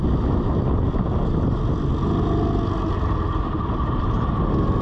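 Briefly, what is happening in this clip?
RiMO rental go-kart driven at speed, its motor running steadily under heavy wind and road noise.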